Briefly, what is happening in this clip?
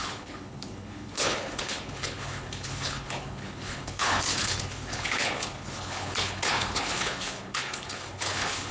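Packing tape being peeled off a cardboard sheet and a plastic-wrapped print, with crinkling plastic and cardboard handling: a run of irregular rustles, rips and scrapes, with a faint steady hum underneath.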